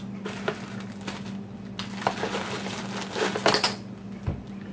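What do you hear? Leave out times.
Packaging crinkling and rustling in short bursts as small items are unwrapped and handled by hand.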